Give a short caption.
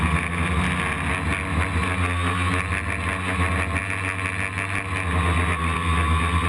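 Homemade quadcopter's brushless motors and propellers, heard from a camera mounted on the frame beside one motor.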